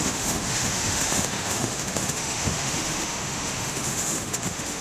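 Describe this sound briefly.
Rain pattering close on the camcorder's plastic rain cover, over the steady rush of heavy surf breaking on the shore.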